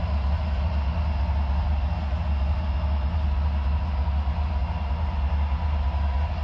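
HO scale model trains running on the layout: a steady, unbroken hum and rumble of locomotive motors and wheels on the track.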